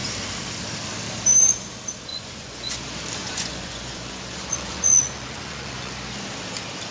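Road traffic noise from motorcycles and other vehicles running close by, a steady engine hum over tyre noise. Two brief louder moments with a short high squeak come about one and a half and four and a half seconds in.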